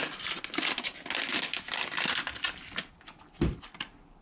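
Crinkling and crackling of packaging being handled, a dense run of quick crackles for about three seconds, then a few scattered clicks and a short low sound, after which it goes quiet.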